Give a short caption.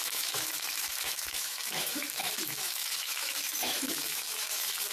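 Chicken drumsticks frying in hot oil in a stainless steel pan.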